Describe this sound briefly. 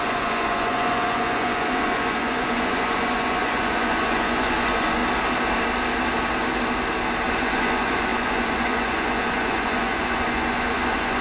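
Emco Compact 5 PC CNC lathe running a part program at a low feed rate: a steady motor whine and hum from the spindle and the NEMA 23 stepper axis drives as the carriage feeds slowly.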